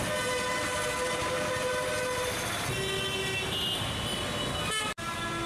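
Busy road traffic with vehicle horns honking, several long held horn notes one after another at different pitches over the din of engines. The sound breaks off for an instant about four and a half seconds in.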